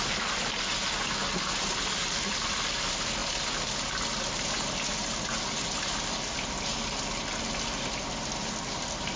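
Waste water from a Temsa coach's restroom holding tank gushing out of the opened dump valve and pipe onto a steel floor drain grate, the flow gradually easing off toward a thinner stream as the tank empties.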